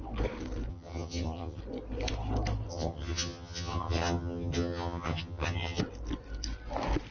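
Close-miked chewing of crispy pan-fried flatbread: wet mouth sounds broken by many sharp crunches and clicks.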